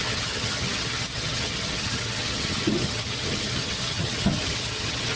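Beef burger patties frying on a hot electric griddle: a steady sizzle.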